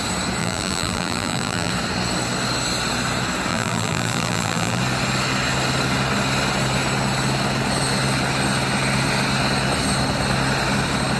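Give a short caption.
Airbus AS355N twin-engine helicopter running on the ground with its main rotor turning: a steady turbine whine over a low hum, growing slowly louder.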